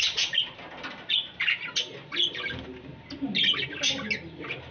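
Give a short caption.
Small caged parrots, budgerigars and lovebirds, chirping and chattering.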